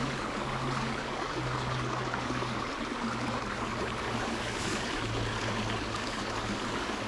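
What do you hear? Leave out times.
Shallow creek flowing over gravel and around logs: a steady rush of running water. Under it a low hum steps slowly down in pitch.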